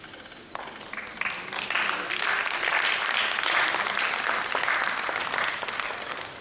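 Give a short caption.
Audience applauding.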